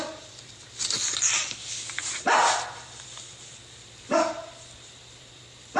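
A pet dog barking four times, roughly every two seconds, the second bark the loudest, with a short rustle between the first two barks.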